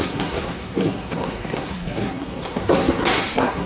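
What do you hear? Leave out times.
Kicks and gloved punches landing in a sparring bout: a series of sharp slaps and thuds at irregular intervals, several of them loud, over the scuff of bare feet on the cage mat. Voices call out in the background.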